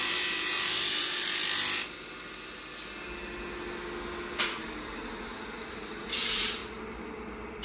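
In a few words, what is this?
disc sander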